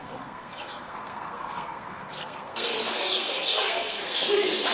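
Birds chirping. At first there are scattered short calls over a faint hiss; about two and a half seconds in, the sound jumps louder into dense, continuous twittering with a busier background under it.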